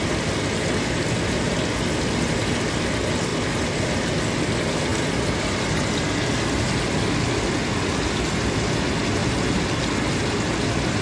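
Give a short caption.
Grouper fillets sizzling in lemon butter in a frying pan, a loud, even, high sizzle.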